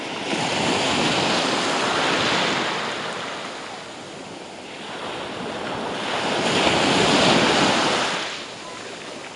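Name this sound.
ocean waves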